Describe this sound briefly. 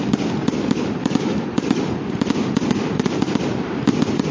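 Fireworks display: a rapid, continuous run of sharp bangs and crackles from aerial shells bursting, over a steady low rumble.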